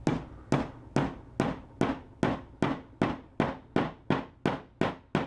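Ball-peen hammer tapping a small nail into a wooden beehive frame: a steady run of about fifteen light strikes, roughly two a second, each with a short ring, speeding up a little toward the end.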